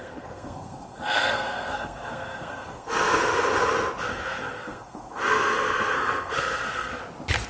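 A person breathing heavily close to the microphone: several long, hissing breaths in and out, with a short knock near the end.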